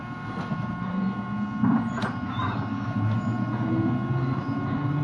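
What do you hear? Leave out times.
Running sound inside a 221 series electric multiple-unit train as it pulls out of a station and gathers speed. The traction motors and gearing hum in tones that rise slowly in pitch as it speeds up. A few sharp knocks come from the wheels and bogies.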